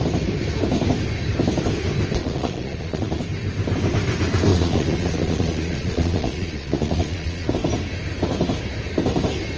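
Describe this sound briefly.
Coal train's steel hopper cars rolling past close by: a steady low rumble with a rhythmic clickety-clack as the wheels pass over the rail joints.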